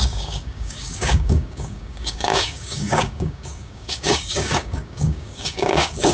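Glossy pages of a photo book being turned by hand: a series of papery swishes and rustles, the loudest about two and a half seconds in and near the end.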